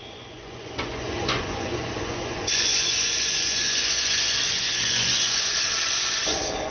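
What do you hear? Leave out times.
Table saw cutting laminated particle board: the blade's loud hiss through the board comes in three long stretches, with the saw running freely and more quietly between them.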